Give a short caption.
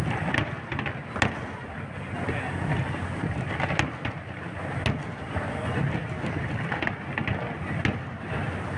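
Aerial fireworks display bursting: rapid, irregular sharp bangs over a continuous low rumble of overlapping explosions.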